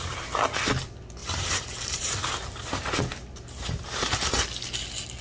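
Thin plastic wrapping bag crinkling and rustling as it is pulled off a small portable fan, in uneven rustles with a few sharper crackles.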